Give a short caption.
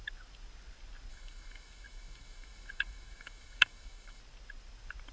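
Small open boat, a Drascombe Gig, moving slowly on calm water: a low steady rumble with scattered light clicks and knocks.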